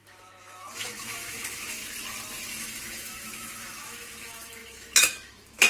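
Cooking water and boiled broccoli poured from a stainless steel saucepan into a metal colander in the sink: a steady splashing pour for about four seconds. Near the end, two sharp ringing metal clanks about half a second apart as the pan and colander knock together.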